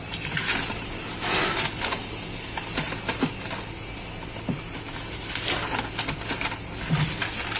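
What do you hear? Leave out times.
Paper instruction manual being handled and its pages turned, rustling in several short spells, over a low steady hum.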